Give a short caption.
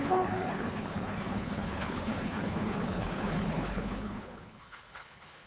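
Diesel-hauled passenger train rumbling over a railway bridge, a steady low engine hum under the wheel noise.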